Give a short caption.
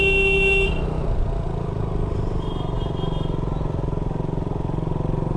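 Motorcycle engine running steadily while riding.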